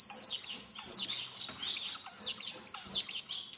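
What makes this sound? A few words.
finch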